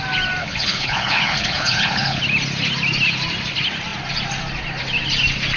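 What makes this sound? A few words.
rooster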